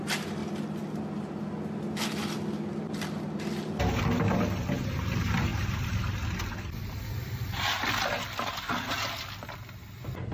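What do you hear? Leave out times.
Clinks, knocks and rustles from fish steaks and stainless-steel hotel pans being handled, in a string of short separate bursts.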